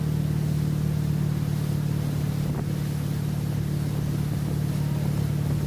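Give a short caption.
Motorboat engine running steadily under way while towing a water skier: a loud, even, low drone with no change in speed.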